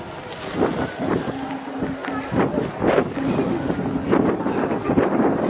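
Wind buffeting the microphone in uneven gusts, with people's voices faintly in the background.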